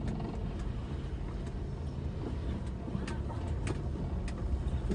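Car driving over a rough dirt road, heard from inside the cabin: a steady low rumble of engine and tyres, with scattered small knocks and rattles.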